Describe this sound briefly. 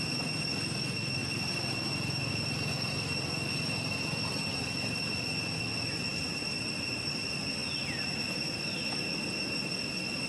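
Steady, high-pitched insect drone, one unbroken tone with overtones, over faint low outdoor rumble.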